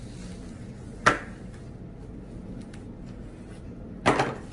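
Thin painted wooden birdhouse pieces clacking as they are set down on a tray: one sharp clack about a second in, then a quick cluster of clacks near the end.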